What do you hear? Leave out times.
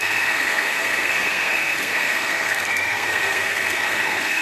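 Moulinex Easy Max electric hand mixer running at a steady speed, its beaters whipping eggs and sugar until frothy, with a steady high motor whine.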